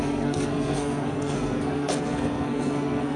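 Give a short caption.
Steady hum of a clog-moulding press's motor running, with a few sharp clicks scattered through it while plastic granules are poured into the mould.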